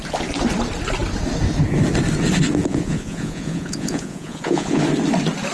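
Water splashing as a hooked pike is played in at the bank, with a cluster of sharp knocks about two and a half seconds in.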